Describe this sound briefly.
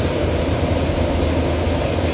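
Steady low hum with a noisy rumble beneath it, like a motor or fan running.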